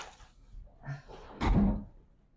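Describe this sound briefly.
Hands handling a deck of playing cards and its cardboard tuck box: small clicks, rubs and rustles.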